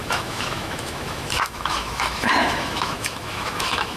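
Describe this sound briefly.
Paper and cardstock being handled on a tabletop: scattered small taps and clicks with short rustles and crinkles as pleated paper is folded and pressed, and tape is pulled from a roll and stuck down.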